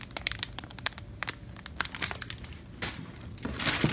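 Clear plastic wrapping crinkling around squishy toy apples as they are handled, a run of irregular small crackles that thins out about halfway through.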